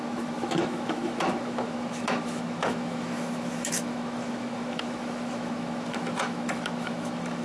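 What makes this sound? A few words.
motorcycle parts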